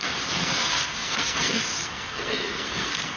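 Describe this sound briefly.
Rustling of a nylon unhooking mat, with a few soft clicks and taps, as a mirror carp is handled on it.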